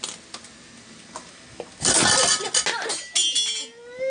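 Small metal fan-motor parts and pliers clinking and clattering on a work table, loudest about two seconds in after a few light clicks. A baby starts to cry near the end.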